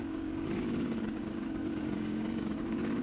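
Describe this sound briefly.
Dirt bike engine running while riding a dirt trail, its pitch rising and falling with the throttle, with scattered knocks and clatter from the bike over the rough ground.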